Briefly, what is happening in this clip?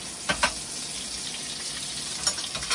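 Steak sizzling in butter in a Hexclad frying pan, a steady hiss throughout, while it is basted.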